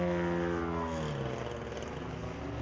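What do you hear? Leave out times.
A 47% scale DR-109 model plane's ZDZ-210 twin-cylinder two-stroke petrol engine and 34x14 propeller running in flight.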